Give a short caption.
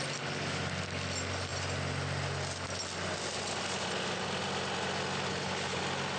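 Tractor engine running steadily.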